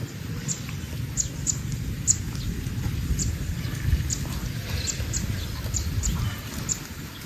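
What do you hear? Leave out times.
Wind rumbling on the microphone.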